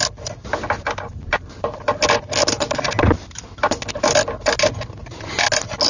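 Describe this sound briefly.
Socket ratchet clicking in short repeated runs as steel sump bolts are worked loose, with an occasional sharper knock of the tool against the pan.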